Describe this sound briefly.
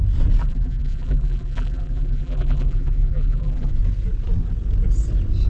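Road noise inside a moving car's cabin: engine and tyres on an unpaved dirt road, a steady low rumble.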